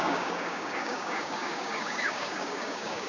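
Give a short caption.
Steady rush of churned river water, the wash of a motor cruiser that has just gone under a stone bridge.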